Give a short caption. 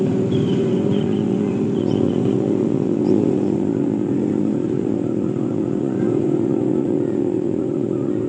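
A small engine running steadily nearby.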